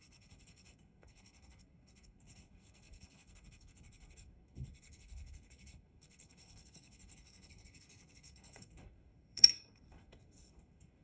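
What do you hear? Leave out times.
Soft pastel stick scratching and rubbing faintly across textured sketchbook paper in short strokes.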